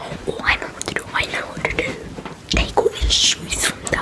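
A child whispering close to the microphone.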